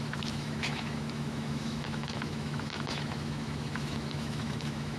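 Small scattered clicks and ticks of a metal hook and rubber loom bands being handled, the loudest about three seconds in, over a steady low hum.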